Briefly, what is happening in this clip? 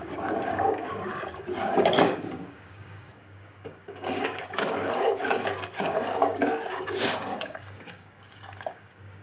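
Metal spoon stirring a thick milk mixture in an aluminium pot: the liquid sloshes and the spoon scrapes and clicks against the pot. It comes in four bouts with short pauses between them.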